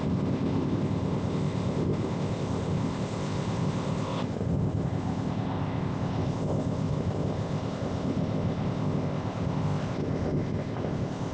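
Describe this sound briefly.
Cabin noise of a Cessna Caravan single-engine turboprop on final approach with flaps down: a loud, steady engine-and-propeller drone mixed with wind rush.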